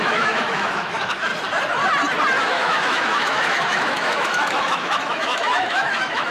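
Studio audience laughing loudly, breaking out all at once and carrying on steadily without a pause.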